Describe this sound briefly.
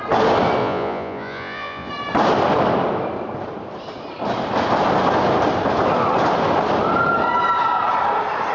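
Sudden heavy thuds of wrestlers hitting the ring mat.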